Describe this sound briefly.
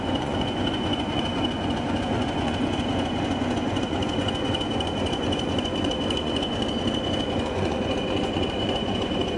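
Two Class 20 diesel locomotives running steadily with their train at a station platform.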